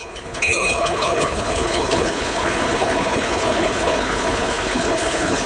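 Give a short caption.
Freight train led by two CN SD60F diesel locomotives.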